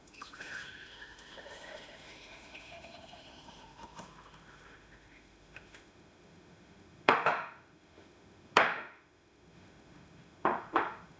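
Water poured into a glass jar, its pitch rising as the jar fills. This is followed by four sharp, ringing clinks in the second half.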